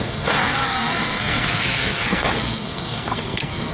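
A faint passing vehicle: its engine note falls steadily in pitch for about two seconds as it goes by. Insects chirp underneath, and there is a small click near the end.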